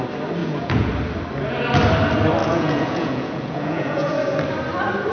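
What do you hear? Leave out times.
Basketball bouncing on a hardwood court, with sharp impacts that echo around a large sports hall, mixed with players' and spectators' voices.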